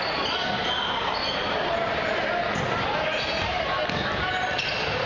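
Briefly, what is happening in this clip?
Basketball being dribbled and bouncing on a hardwood gym floor during live play, over steady chatter and calls from the crowd. A few short high squeaks cut through.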